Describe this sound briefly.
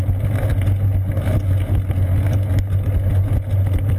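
Bicycle rolling along a concrete path, picked up by a GoPro Hero 2 mounted on the seat post: a loud, steady low rumble of tyre and frame vibration carried into the camera.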